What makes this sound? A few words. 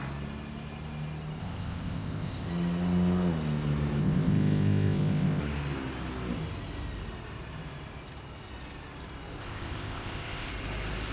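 car engine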